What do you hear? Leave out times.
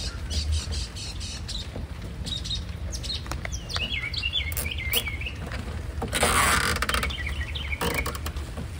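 Nylon zip ties being pulled tight through their locks.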